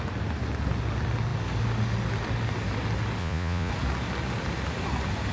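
Steady rain falling on the street, with the low hum of a vehicle engine underneath, strongest about one and a half to two and a half seconds in.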